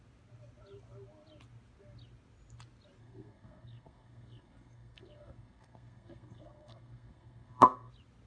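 One sharp knock about eight seconds in, over faint short high chirps, small ticks and a low hum.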